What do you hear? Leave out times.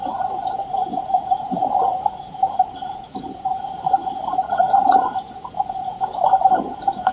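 Water moving around a submerged camera, heard underwater: irregular gurgling and sloshing with scattered small clicks, over a steady mid-pitched hum.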